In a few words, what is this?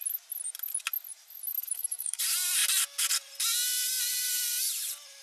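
jigsaw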